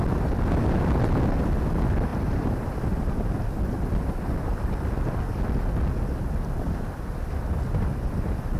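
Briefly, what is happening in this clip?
Wind buffeting the microphone.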